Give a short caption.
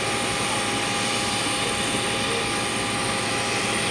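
Steady turbine noise from a parked jet airliner: an even rushing with several steady whining tones, unchanging throughout, as from its auxiliary power unit running at the stand.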